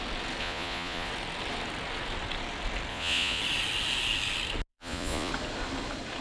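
Mountain bike riding up a concrete road: steady tyre and drivetrain noise with wind on the microphone. A higher hiss comes in for about a second and a half, then the sound cuts out for an instant a little past the middle.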